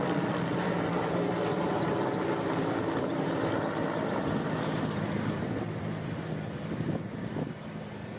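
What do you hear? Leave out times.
Large firefighting helicopter with a water bucket slung beneath flying low overhead: loud rotor and turbine noise, its tone sliding down in pitch as it passes.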